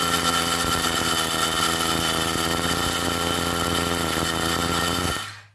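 Power drill boring into a concrete slab with a masonry bit, running steadily, then stopping about five and a half seconds in.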